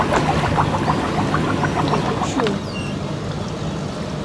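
A boat's engine running with a steady low hum, with water splashing and hissing along the hull. A little under three seconds in, the splashing drops away, leaving a quieter hum.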